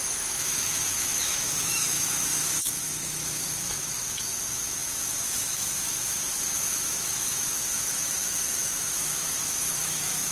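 Steady high-pitched insect drone, with one sharp click about three seconds in and a fainter tick a little after.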